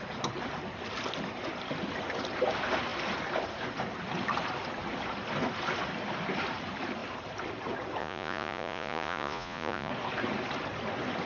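Water rushing and splashing against the hull of a Finn dinghy under sail, an irregular patter of small slaps over a steady hiss, with wind on the microphone.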